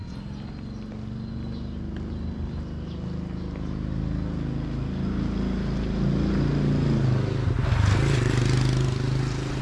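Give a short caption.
Engines of vehicles passing on a street.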